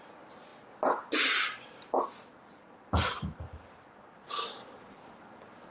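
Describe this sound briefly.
Sharp, hissing exhales, about six of them, from a man working through double kettlebell swings.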